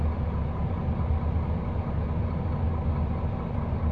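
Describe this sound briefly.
City bus running, heard from inside the passenger cabin.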